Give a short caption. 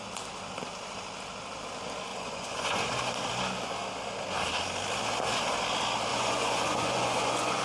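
Toyota Land Cruiser Prado four-wheel drive crawling up a rocky track at low speed.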